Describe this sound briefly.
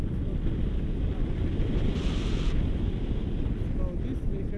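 Airflow buffeting a handheld action camera's microphone in flight on a tandem paraglider: a loud, steady, rumbling wind rush. Faint snatches of voice come through it now and then.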